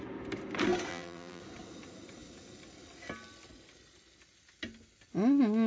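Small air fryer's fan running with a steady hum, then a loud clunk about half a second in as the basket is pulled out, after which the fan noise dies away over a few seconds, leaving faint sizzling from the hot pork chops in the basket. Near the end, a short hummed "mmm" that rises in pitch and then holds.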